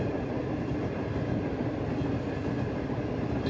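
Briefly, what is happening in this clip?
Passenger coaches of a Pakistan Railways express train rolling past close by, their wheels running on the track in a loud, steady rumble.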